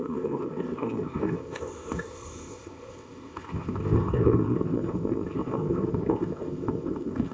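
Underwater sound of a scuba diver's breathing: low rushing and bubbling of exhaled air from the regulator, easing into a quieter hissing inhale about one and a half seconds in, then bubbling again. It cuts off sharply near the end.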